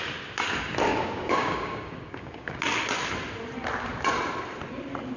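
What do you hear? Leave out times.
Badminton rally.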